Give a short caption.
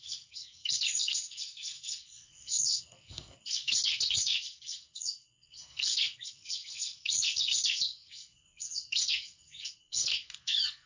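Bar-winged prinia (ciblek) singing.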